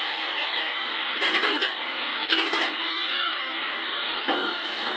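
Electric food processor running, its motor whirring steadily as it shreds carrots pushed down the feed tube. Louder rasping stretches come twice, about one and a half and two and a half seconds in, with a sharp knock at the second.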